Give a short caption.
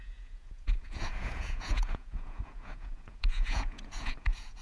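Sea kayak paddle strokes on calm water: the blades dipping and dripping with light, steady water sounds.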